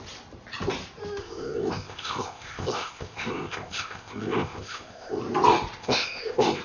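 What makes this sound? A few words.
dog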